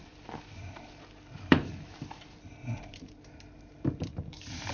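Wire whisk tapping and scraping against a glass bowl of flour batter, with one sharp clink a little under two seconds in. Near the end, sparkling water pours from a plastic bottle into the batter with a steady fizzing hiss.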